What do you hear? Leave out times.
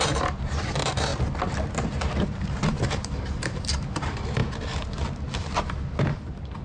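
Cardboard parts box and packaging handled with gloved hands: scraping, rustling and light knocks.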